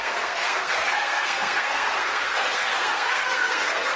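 Live audience applauding steadily after a comedian's punchline.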